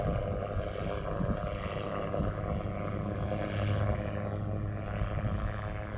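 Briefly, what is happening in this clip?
Ultralight aircraft's propeller engine running steadily and loud.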